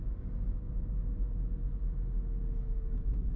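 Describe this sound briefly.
In-cabin sound of a 2010 Skoda Fabia II's 1.6 TDI four-cylinder diesel driving steadily on a wet road: a constant low engine and road rumble with tyre noise.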